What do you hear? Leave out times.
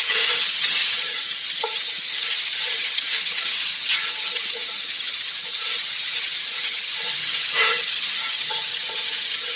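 Broccoli and carrots frying in a cast-iron skillet over a campfire, with chicken on the grill grate: a steady sizzle throughout.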